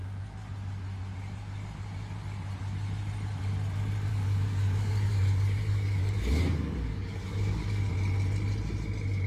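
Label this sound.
car engine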